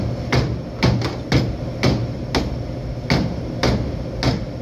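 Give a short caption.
Hammer blows on the damaged sheet-metal rear body of a Hyundai Sonata being straightened.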